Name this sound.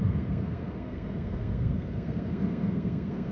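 wind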